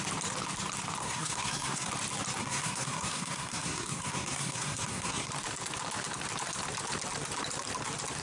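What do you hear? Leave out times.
Hooves of several gaited horses singlefooting on a paved road.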